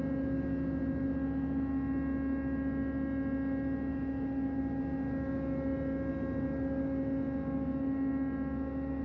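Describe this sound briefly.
Cargo crane machinery running with a steady hum of several fixed tones while its grab bucket works in a hold of wheat.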